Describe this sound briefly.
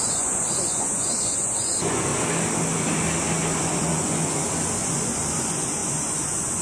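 Steady high-pitched chorus of cicadas droning without a break.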